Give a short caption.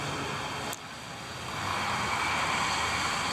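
Road traffic on a wet street.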